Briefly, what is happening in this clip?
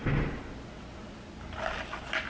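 A few separate sharp crunches and clicks from handling crisp food: hard taco shells and tortilla chips crackling.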